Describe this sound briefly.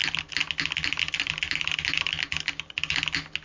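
Fast, continuous typing on a Kaze TKL custom mechanical keyboard: O-ring-mounted polycarbonate plate, lubed and filmed Ultraglide linear switches, PBT keycaps. The stream of keystrokes breaks off briefly a few times.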